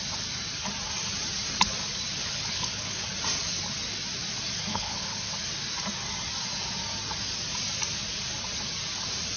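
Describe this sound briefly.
Steady outdoor hiss and low rumble with scattered sharp clicks and crackles of dry leaf litter.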